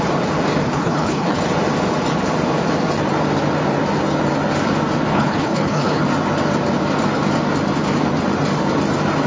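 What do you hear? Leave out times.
Small pet-feed pellet mill running under load, its electric motor driving the die as feed is pressed into pellets: a loud, steady machine noise with a constant hum and a steady higher tone.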